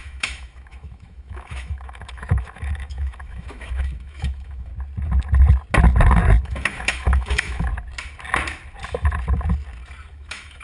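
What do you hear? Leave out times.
Handling noise from a camera mounted on an airsoft rifle: irregular knocks, clicks and rumble as the gun is carried and moved, with footsteps over broken roof tiles and rubble.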